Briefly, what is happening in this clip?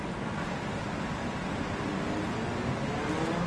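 Steady street noise of traffic and running vehicle engines, with people's voices faintly in the background.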